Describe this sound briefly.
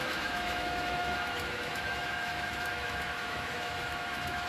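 Model railway train running on its track with a steady rolling rattle.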